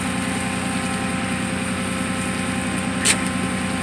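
A vehicle engine idling steadily, with one short sharp clack about three seconds in.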